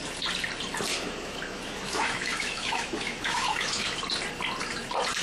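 Water splashing and dripping in a plastic baby bathtub as a baby is washed by hand: faint, small, irregular splashes.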